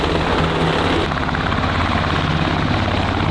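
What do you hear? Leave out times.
UH-60 Black Hawk helicopters, their rotors and twin turbine engines running steadily as they hover and fly. The sound changes abruptly to a different take several times.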